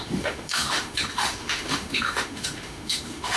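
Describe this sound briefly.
Close-up chewing of crispy fried cá dứa catfish belly.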